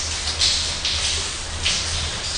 Unnamed Road, Crickhowell, UK - Inside the cave
Leaving a Sony PCM-A10 and some LOM MikroUSI's in a cave in the Brecon Beacons.
Cymru / Wales, United Kingdom, 6 August 2020, ~11:00